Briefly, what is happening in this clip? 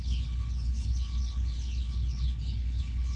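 A chorus of small birds chirping rapidly and continuously, over a steady low rumble.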